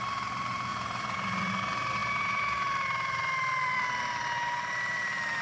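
Handheld electric rotary polisher running with its pad on car paint, a steady high motor whine that dips slightly in pitch near the end.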